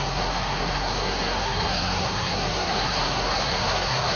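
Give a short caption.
A sand-laden motor barge's diesel engine runs steadily at close range, with water churning along its hull.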